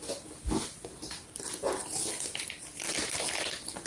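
Thin clear plastic packaging bag crinkling in the hands as it is pulled open, faint at first and louder from about three seconds in.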